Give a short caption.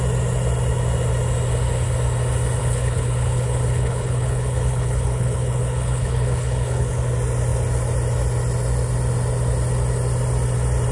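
CAT 938G wheel loader's diesel engine running steadily under load while its front-mounted two-stage snow blower cuts into a deep snow bank, with a constant rushing noise over the engine's drone.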